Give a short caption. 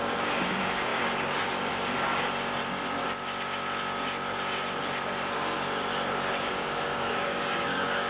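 A pack of 1/10-scale electric 2WD RC buggies racing on a dirt track: motors whining and tyres on dirt, with a steady electrical hum underneath.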